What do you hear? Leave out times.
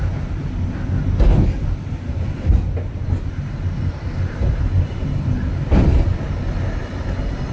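Inside a funicular cable car running downhill: a steady low rumble of the car on its rails.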